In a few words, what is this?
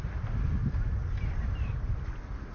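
wind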